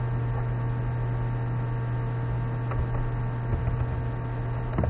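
Steady electrical mains hum with a few faint clicks about three and five seconds in.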